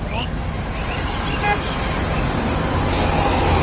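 Road traffic passing close by: an engine rumble that grows louder toward the end as a vehicle approaches, with a brief horn toot near the middle.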